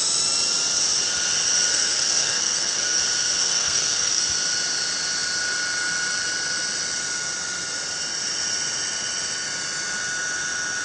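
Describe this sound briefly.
Small coaxial RC helicopter hovering at low rotor head speed.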